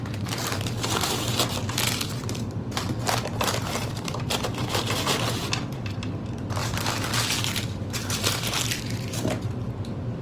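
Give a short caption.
Paper fast-food packaging, fry cartons and wrappers, crinkling and rustling as it is handled and emptied of fries.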